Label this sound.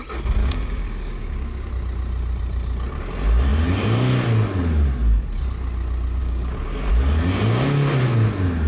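diesel engine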